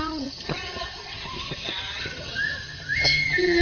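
Children's voices talking quietly and indistinctly, with a steady high-pitched note held for about a second near the end.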